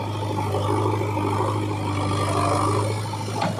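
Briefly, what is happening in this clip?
JCB 3DX backhoe loader's diesel engine running steadily under load as the backhoe arm digs and swings mud, with a shifting mid-pitched machine whine over the engine drone and a few sharp knocks from the bucket and clods of mud.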